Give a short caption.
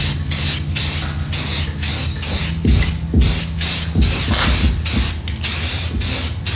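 Aerosol spray can hissing in many short bursts as it is swept over cabinet doors, over a steady low hum.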